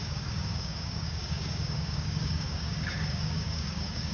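Steady outdoor insect chorus, a continuous high buzz at two pitches, over a low steady rumble, with a few faint ticks and a brief chirp about three seconds in.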